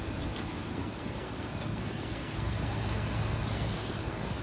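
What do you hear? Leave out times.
Steady low outdoor hum with faint, short high chirps now and then.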